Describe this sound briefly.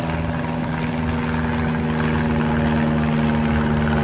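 A steady engine drone throughout.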